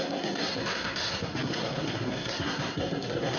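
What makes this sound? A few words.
ATV engine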